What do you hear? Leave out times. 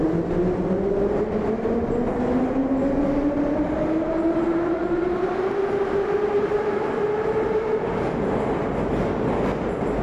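81-717 'Nomernoy' metro train pulling out of the station, loud, its traction motor whine rising steadily in pitch as it gathers speed, over the rumble of the wheels on the rails.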